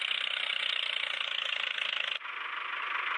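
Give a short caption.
Small geared electric motor of a DIY toy tractor running, a steady high whine that shifts abruptly a few times.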